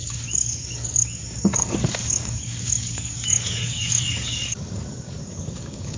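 Outdoor rural ambience: an insect chirping in a steady high pulse, about two chirps a second, over a low steady hum, with a few faint knocks. The chirping stops about four and a half seconds in.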